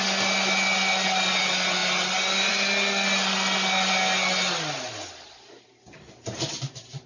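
Ryobi orbital sander running steadily against a wooden axe handle, then switched off about four seconds in, its hum falling in pitch as it spins down. A few light knocks follow near the end.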